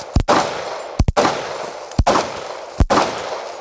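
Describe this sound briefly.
Rapid pistol fire from two Springfield Armory TRP 1911 pistols shooting at the same time.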